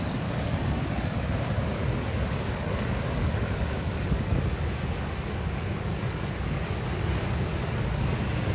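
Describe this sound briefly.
Waterfall: river water pouring steadily over rock steps, a continuous rushing noise that is heavy in the low range.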